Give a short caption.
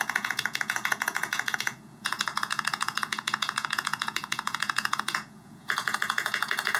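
Typing on a mechanical keyboard with lubed JWICK Aloe 67 g tactile switches on an aluminium plate under GMK keycaps.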